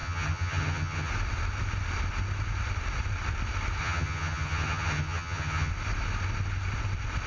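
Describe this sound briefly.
Cruiser motorcycle running at a steady road speed, its engine a low rumble under steady wind rush, heard from a helmet-mounted camera. No gear changes or revving.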